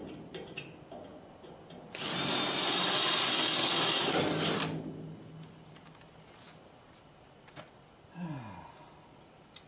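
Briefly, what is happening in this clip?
Electric drill boring through the steel tongue of a lawn cart with a stepped-up, larger bit.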